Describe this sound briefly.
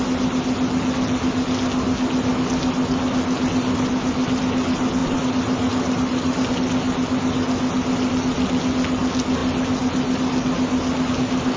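Gentle rain recording: a steady, even hiss of rainfall with a steady low tone held underneath it, a binaural-beat tone.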